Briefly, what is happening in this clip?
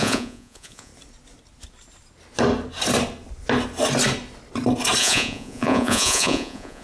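Jack plane shaving the face of a wide board by hand.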